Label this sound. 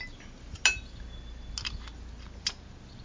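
metal parts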